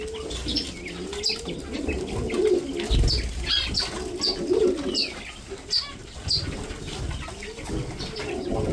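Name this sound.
pigeon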